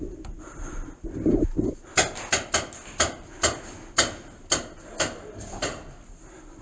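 About a dozen sharp cracks at irregular spacing, a few every second, starting about two seconds in: paintball markers firing.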